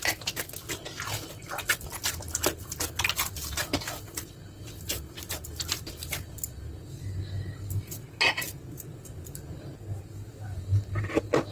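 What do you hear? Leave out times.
Hands kneading soft wheat dough in a glass bowl lined with cling film: irregular crinkling and small sharp clicks.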